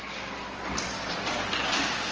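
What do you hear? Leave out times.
Youth ice hockey play in an indoor rink: a steady rink noise with skates scraping on the ice and sticks clacking as play restarts from a faceoff.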